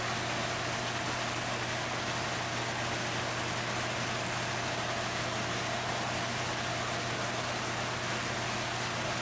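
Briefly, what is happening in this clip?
Steady, even rush of moving water with a constant low hum underneath, unchanging throughout.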